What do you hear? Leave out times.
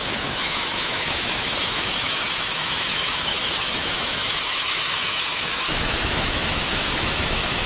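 Electric angle grinder with a thin disc cutting into a steel plate: a steady, unbroken metal-grinding hiss.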